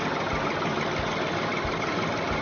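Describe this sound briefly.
Tractor engine running steadily.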